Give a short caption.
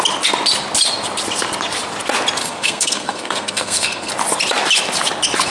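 Tennis doubles rally on a hard court: rackets striking the ball, the ball bouncing and players' quick footsteps, heard as a busy scatter of sharp clicks and taps.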